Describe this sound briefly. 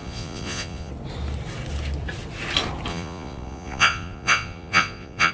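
A hammer strikes an old, seized Datsun 510 front brake rotor to knock the hub out of it, the hub starting to come loose. A few lighter knocks come first.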